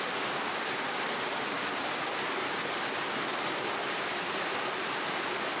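Creek water rushing and splashing over boulders in small cascades: a steady, even rush with little low rumble, picked up by a camera's built-in microphone.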